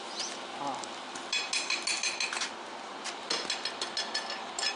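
Sharp metallic taps and clinks of a metal tool striking steel flat bar, in two quick runs: about eight rapid strikes from about one and a half seconds in, then another string of taps in the second half.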